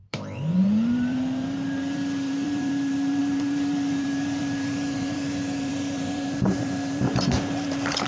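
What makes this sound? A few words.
vacuum cleaner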